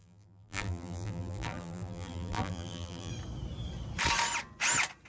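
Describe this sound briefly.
A cordless impact wrench on a truck's upper ball joint nut.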